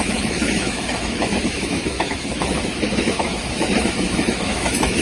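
Passenger coaches of an express train running past on the near track: a loud, steady rumble and rattle of steel wheels on the rails.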